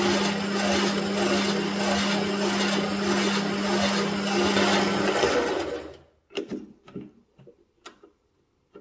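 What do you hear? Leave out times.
Metal lathe running with a steady hum while a spinning brass screw head is sanded with hand-held sandpaper.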